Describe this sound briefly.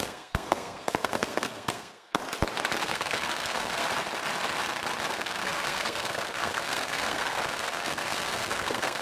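Strings of firecrackers going off. A few separate bursts come first.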